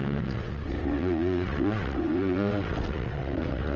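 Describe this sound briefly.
A dirt bike engine being ridden hard off-road. It revs up and drops back over and over.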